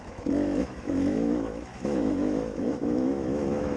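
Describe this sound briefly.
Beta RR 300 two-stroke enduro motorcycle engine under way.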